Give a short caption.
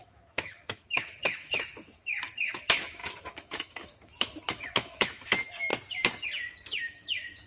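Sticks and bamboo poles knocking and clacking in sharp, irregular clicks as they are handled and lashed onto a frame.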